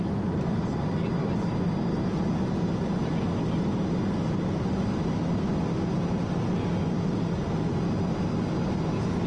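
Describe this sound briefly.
Cockpit noise of a Cessna P210 Silver Eagle in flight: its Rolls-Royce turboprop engine and propeller give a steady deep drone with a faint, steady high whine, over the rush of airflow.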